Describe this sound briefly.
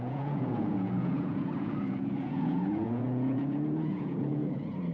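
Motor vehicle engines revving, with several pitches overlapping and repeatedly rising and falling.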